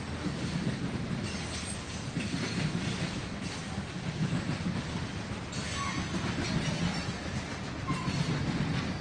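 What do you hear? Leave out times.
Freight cars (covered hoppers and tank cars) rolling past.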